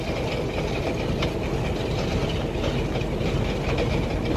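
Heavy diesel tow truck engine running steadily with a low rumble, with faint irregular clicks and clatter, while it works to recover the overturned truck.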